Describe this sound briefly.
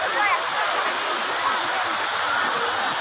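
Steady rush of a large multi-jet fountain, its many water jets spraying up and falling back into the pool, with a crowd of people talking over it.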